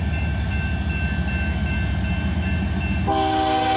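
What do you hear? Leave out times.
BNSF GE ES44AC diesel freight locomotive approaching a grade crossing, its engine rumbling steadily as it sounds its air horn in four chords: long, long, short, long, the standard grade-crossing warning, with the last blast held longest.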